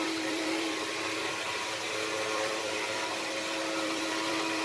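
A machine's motor runs steadily, a strong even hum with higher tones over a wide hiss.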